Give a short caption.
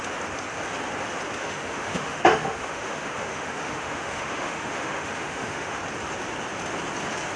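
Steady hiss of rain falling.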